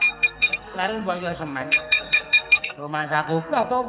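Keprak, the metal plates hung on the side of the wayang puppet chest, struck in quick runs of ringing metallic clinks: about four near the start and a faster run of about six around the middle. These are the dalang's rhythmic cues that accompany the puppets' movement.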